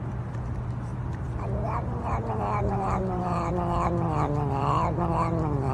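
Domestic cat giving one long, low yowl that starts about half a second in and slowly falls in pitch, pulsing a few times a second, as a finger pokes its nose.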